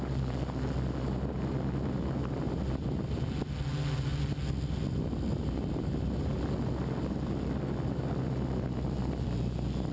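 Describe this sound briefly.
The Tarot 690S hexacopter's six electric motors and propellers, heard from on board, humming steadily over a rushing wind noise. The low hum shifts in pitch a few times as the motors adjust.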